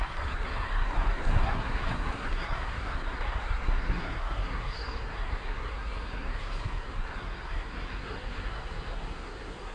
cologne, im sionstal, under bridge
soundmap nrw: social ambiences/ listen to the people in & outdoor topographic field recordings